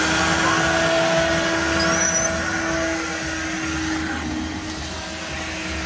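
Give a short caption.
Handheld battery window vacuum with a squeegee head running as it is drawn over wet glass: a steady motor hum and suction rush, its loudness wavering slightly as the head moves.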